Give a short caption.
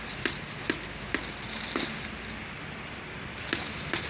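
Tortoise shells knocking together.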